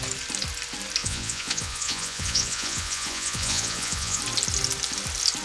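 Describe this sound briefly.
Sliced red onion frying in about half a cup of hot oil in a nonstick frying pan for a baghar (tempering), with a steady sizzling crackle. A spatula stirs it, giving short low knocks all through.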